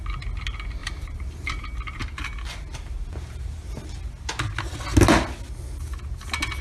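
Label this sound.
impact driver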